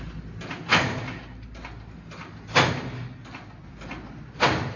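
Three loud bangs, about two seconds apart, each dying away within half a second, over a low steady hum.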